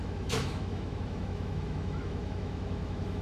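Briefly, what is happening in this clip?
Hybrid diesel-electric New Flyer XDE40 city bus running, heard from inside the cabin as a steady low drone.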